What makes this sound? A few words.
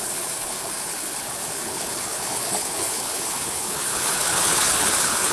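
ocean water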